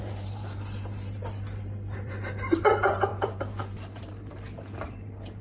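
A glass jar handled on a kitchen counter, with pieces of raw meat pushed into it: a cluster of soft knocks and clicks about three seconds in, over a steady low hum.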